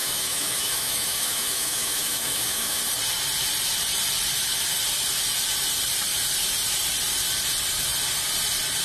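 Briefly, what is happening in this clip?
Horizontal band sawmill running, its blade cutting lengthwise through a log: a steady loud hiss over a low hum from the drive.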